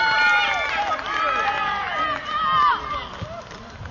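Several high-pitched young voices shouting and cheering over one another after a goal, loudest at the start and tailing off near the end.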